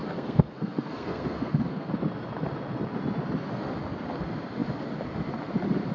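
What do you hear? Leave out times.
Cummins ISX15 15-litre six-cylinder diesel idling steadily.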